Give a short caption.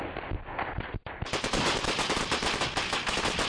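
Browning M2 .50-calibre heavy machine gun firing long automatic bursts, with short breaks between them, at propane and oxygen tanks that burst into fireballs.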